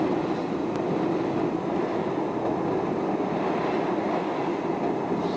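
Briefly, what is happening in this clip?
Train passing on a railway bridge directly overhead, heard from beneath the deck: a loud, steady noise of wheels running on the rails.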